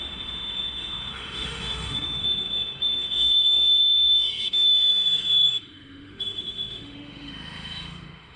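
A loud, steady, high-pitched buzzing tone over street traffic. It cuts off suddenly about six seconds in, comes back briefly, then fades.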